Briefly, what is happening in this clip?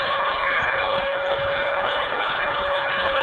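Homemade foam RC F-22's electric motor and propeller whining at high power.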